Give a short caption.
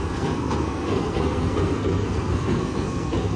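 Passenger train crossing a steel girder railway bridge overhead.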